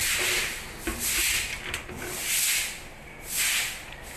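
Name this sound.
hand rubbing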